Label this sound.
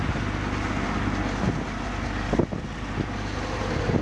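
wind and waves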